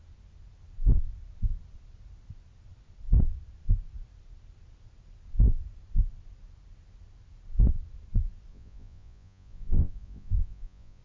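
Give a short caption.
A human heart heard through a stethoscope chest piece pressed on the chest.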